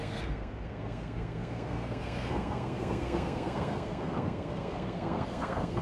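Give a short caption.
Inside a moving bus: the engine runs with a steady low drone over road noise, with scattered rattles and knocks from the bus body.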